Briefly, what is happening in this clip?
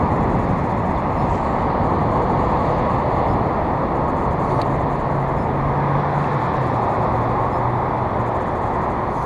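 Steady rushing wind noise on the microphone, muffled and even throughout.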